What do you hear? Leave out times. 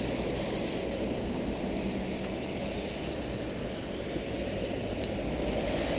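Street traffic and road noise on a wet road, heard from a moving bicycle: a steady hiss.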